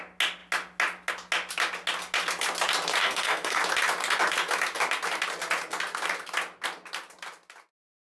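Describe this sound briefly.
Small audience applauding.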